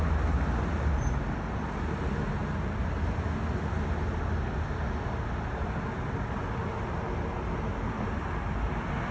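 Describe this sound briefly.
City street traffic: a steady rumble of cars.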